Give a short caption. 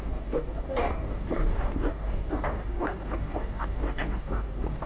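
Close-miked eating sounds: chewing a mouthful of rice and chicken curry, with many small, irregular wet clicks and smacks of the mouth.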